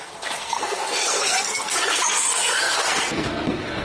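Rink noise of an inline hockey game in progress: a steady hiss and clatter of skate wheels, sticks and puck on the floor, with a brief high squeak about two seconds in.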